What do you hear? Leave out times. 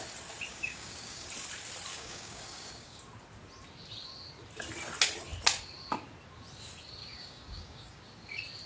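Kitchen tap running into a metal bowl of water in the sink while raw meat pieces are rinsed and handled, with louder splashes and knocks now and then.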